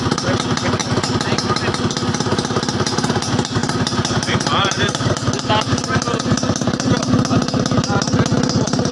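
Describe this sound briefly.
Yamaha 125ZR's two-stroke single-cylinder engine running through a custom chrome exhaust pipe, a fast steady pulsing.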